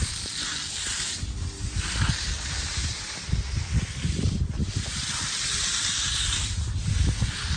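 Stick trowel blade sliding over wet concrete, a steady hissing scrape that breaks off briefly three times, over an uneven low rumble.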